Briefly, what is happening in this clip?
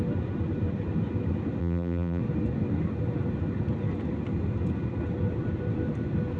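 Airliner cabin noise on final approach: the jet engines and rushing airflow make a steady drone with a constant hum tone running through it.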